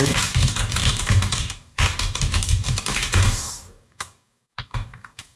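Typing on a computer keyboard: quick runs of key clicks, thinning to a few scattered clicks in the last two seconds.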